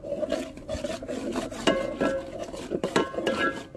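Metal ladle stirring a thick curry in a metal pot, scraping the bottom and sides with short ringing clinks against the pot, most clearly about two seconds in and again just after three seconds.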